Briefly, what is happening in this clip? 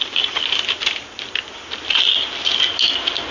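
Dried coconut frond leaflets crackling and rustling as they are folded and woven into a plaited mat by hand.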